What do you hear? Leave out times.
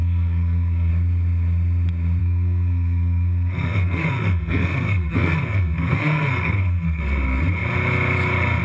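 Race car engine heard from inside the car: idling steadily.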